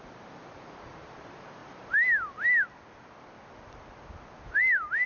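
A person whistling two-note phrases, each note swooping up and back down, clear and loud. Two phrases come about two and a half seconds apart, over a faint outdoor hiss.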